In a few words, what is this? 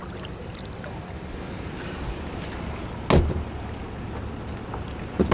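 rope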